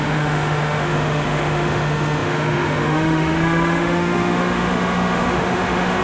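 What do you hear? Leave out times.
Motorboat engine running under way while towing.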